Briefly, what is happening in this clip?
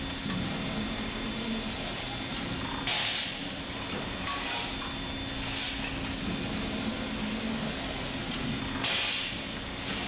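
Flat cross-wedge rolling machine working through its cycle on heated steel billets: a steady hum of the running plant.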